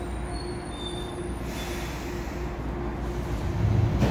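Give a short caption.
Seoul Line 3 GEC electric train braking to a stop at the platform.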